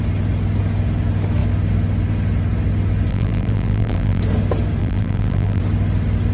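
Truck engine idling, a steady low hum heard inside the cab.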